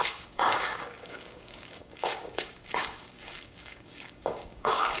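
A spoon mixing a thick crab cake mixture in a stainless steel bowl. The spoon knocks against the bowl about seven times at irregular intervals, with soft scraping and mushing in between.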